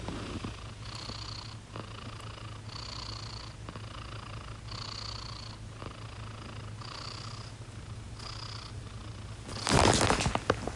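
A sleeping domestic cat snoring softly, one even breath about every second. About nine and a half seconds in there is a brief loud rustle.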